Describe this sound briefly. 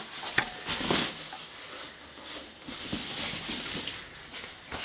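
Cardboard rustling and scraping in irregular bursts as a cat scrambles in and around a cardboard box and it is shifted about.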